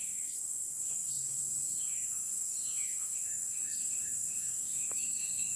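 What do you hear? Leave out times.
A steady high-pitched insect drone, with birds calling over it in many short sweeping chirps and brief trills.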